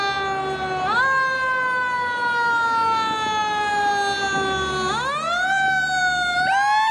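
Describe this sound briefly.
Fire engine sirens on an emergency response: two long falling siren tones.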